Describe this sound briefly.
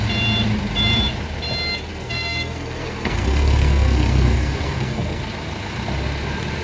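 Dump truck's diesel engine running as it manoeuvres, its low rumble rising and falling.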